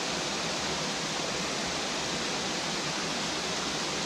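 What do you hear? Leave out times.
Rushing water of a rocky mountain stream cascading over boulders and small waterfalls, a steady noise.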